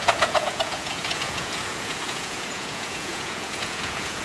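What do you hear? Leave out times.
A 15-inch gauge miniature railway train running past and away, a steady rumble of wheels on track with scattered clicks over the rail joints.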